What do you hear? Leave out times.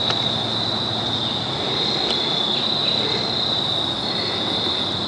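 Field crickets trilling in a steady, unbroken high-pitched chorus, with a few faint scattered ticks over it.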